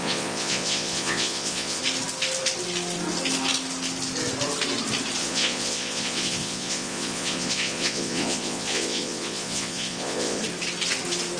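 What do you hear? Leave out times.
Rain falling steadily: a dense hiss of countless drops with fine spattering ticks.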